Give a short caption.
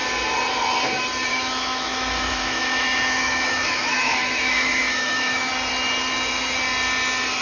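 iRobot Scooba robot floor scrubber running, its vacuum and brush motors making a steady whirring hum with several steady tones.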